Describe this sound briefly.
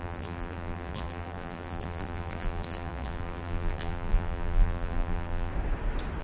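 Computer keyboard being typed on: scattered, faint key clicks over a low steady background hum.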